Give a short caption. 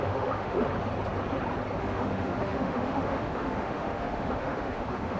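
Steady rush of flowing water, even and unbroken.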